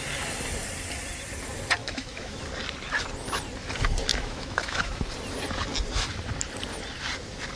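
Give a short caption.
Feeder rod and spinning reel being cast and worked: line running off the spool.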